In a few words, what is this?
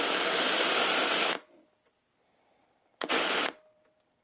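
radio receiver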